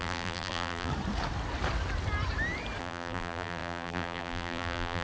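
Small sea waves washing and lapping in shallow water around an inflatable air mattress, with wind rumbling on the microphone that eases about halfway through.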